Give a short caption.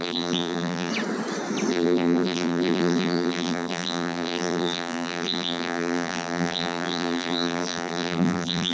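Small birds chirping, many short high chirps scattered throughout over a steady low background rumble, picked up by a Xiaomi Redmi 4X smartphone's built-in microphone.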